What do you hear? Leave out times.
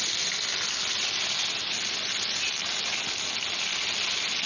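Steady hiss of outdoor ambience among blossoming pomelo trees.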